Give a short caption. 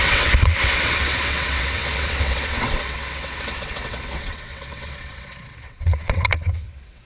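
Rotax 125 two-stroke kart engine revving up and down through the corners, its note broken by repeated sharp pops and misfires at high revs: a lean pop from the engine running too lean.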